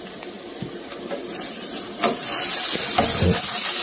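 A spatula scraping and sliding under a pancake in a nonstick frying pan, with the butter sizzling louder once the spatula works in about two seconds in, and a light knock against the pan near the end.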